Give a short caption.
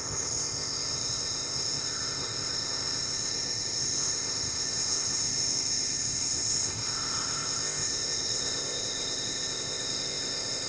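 Small permanent-magnet DC motor running at speed with a high-pitched whine.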